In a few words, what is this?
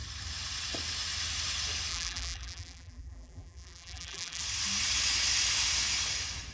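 hiss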